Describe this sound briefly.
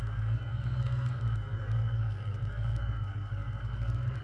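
LML Duramax 6.6-litre V8 turbodiesel running with a steady low rumble.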